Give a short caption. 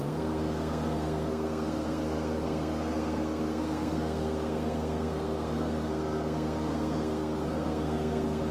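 Mini skid steer's engine running steadily while the machine carries a full firewood tote.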